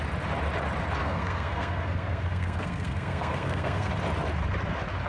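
Pickup truck engine running at low speed as it tows a loaded car trailer, a steady low hum with the trailer rolling over gravel and a few faint clicks.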